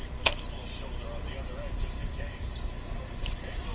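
White plastic end cap being worked out of a cardboard mailing tube: one sharp click about half a second in, then a few faint scrapes and ticks.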